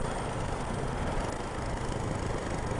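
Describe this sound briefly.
Motorcycle engine running while riding, under steady wind rush on the microphone.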